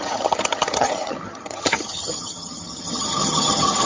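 Plastic disposable lighters cracking and snapping as a car tyre crushes them: a few sharp cracks, the loudest about a second in. From about two and a half seconds in, a steady car engine noise.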